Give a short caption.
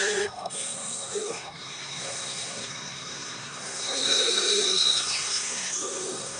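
Small electric motors of an RC toy excavator whining in short stop-start runs as the boom, arm and bucket move and the body swings round.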